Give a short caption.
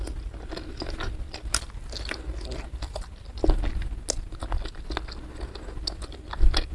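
Close-miked chewing and crunching of hand-fed mouthfuls of rice with sambal squid and petai beans, full of small wet mouth clicks, with a few louder crunchy bites scattered through.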